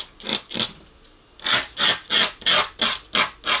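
Craft knife blade scratching across the surface of watercolour paper in short strokes, scraping out sparkles of light in the painted water. A few scratches, a pause of about a second, then a quicker run of about eight.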